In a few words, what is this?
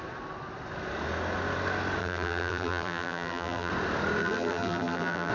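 motorcycle engine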